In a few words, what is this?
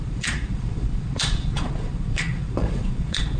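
clicks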